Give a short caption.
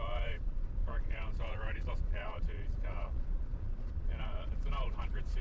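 Steady road and engine noise inside the cab of a Toyota LandCruiser 79 Series driving on a dirt road, loud and low.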